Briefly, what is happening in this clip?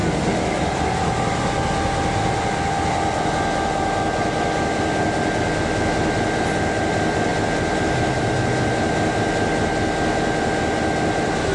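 EMD 567 two-stroke V16 diesel engine of an NSB Di3 Nohab/GM locomotive running, heard up close inside its engine compartment. A steady high whine sits over the engine's churn.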